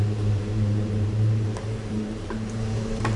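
A steady low hum, with a couple of faint clicks, one about one and a half seconds in and another near the end.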